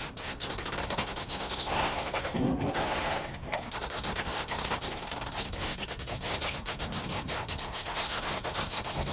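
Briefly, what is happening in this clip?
Trowel scraping and spreading wet concrete.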